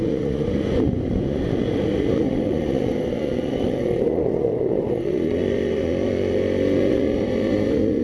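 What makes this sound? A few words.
motorcycle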